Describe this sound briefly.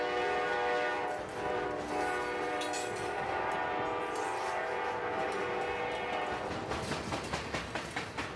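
GE C40-9W diesel locomotive sounding two long horn blasts as it approaches and passes.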